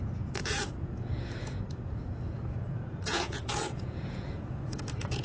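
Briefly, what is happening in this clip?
Thin hour-meter sensor wire being handled and wrapped around a sheathed cable.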